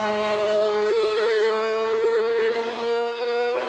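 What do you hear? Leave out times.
Group C sports-prototype race cars at racing speed, their engine notes rising and falling steadily through the gears.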